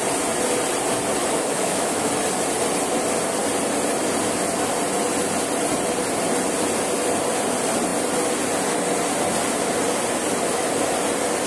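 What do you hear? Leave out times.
A fruit-pulp processing line running: its motors and the stainless-steel elevator conveyor give a loud, steady mechanical drone, mixed with the hiss of a water spray washing the fruit on the belt.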